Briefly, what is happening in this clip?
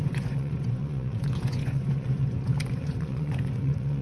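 A wire whisk beating cream sauce in a stainless steel bowl.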